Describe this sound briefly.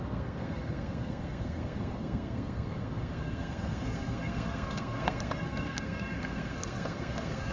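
Freight train rolling past on the tracks: a steady low rumble of wheels on rail, with faint steady high-pitched tones and scattered sharp clicks over it.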